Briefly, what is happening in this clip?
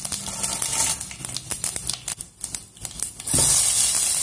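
Whole spices, fennel seed among them, crackling and spitting as they fry in hot oil in a pan.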